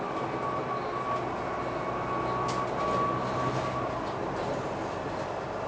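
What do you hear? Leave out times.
Volvo B9TL double-decker bus's diesel engine and drivetrain running under way, heard from inside the lower deck.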